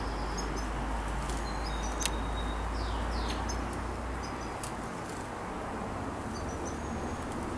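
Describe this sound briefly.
Caged canaries chirping and singing short, fast trills, set against a steady background hiss, with a few sharp clicks.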